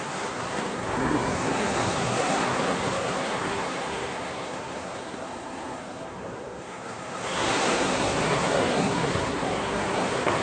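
Ocean surf breaking and washing around a small boat's hull in shallow water, swelling and ebbing, with a fresh surge of whitewater about seven and a half seconds in.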